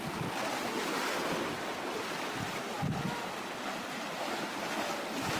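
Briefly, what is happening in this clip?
Sea waves washing and breaking on shoreline rocks, with wind buffeting the microphone.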